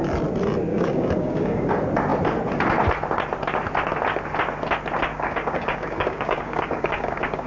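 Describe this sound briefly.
A small crowd applauding.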